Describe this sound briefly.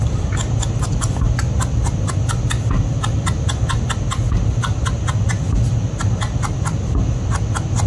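Sponge dauber dabbing ink onto the edges of a paper sentiment strip.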